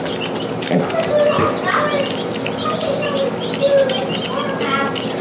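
Mini pigs crunching and chewing dry pellet feed from a bowl: a steady stream of quick irregular crunches and clicks.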